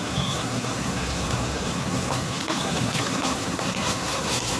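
Thick soy-and-capsicum gravy boiling hard in a wok over a gas flame, a steady bubbling with scattered small pops.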